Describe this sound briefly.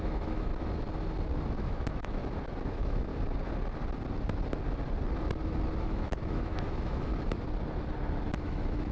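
Motorcycle engine running while riding.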